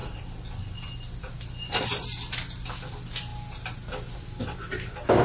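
Kitchen handling sounds around a stainless steel pot as brown sugar goes in: a brief rustle about one and a half seconds in, and a single sharp knock near the end, the loudest sound, over a faint steady hum.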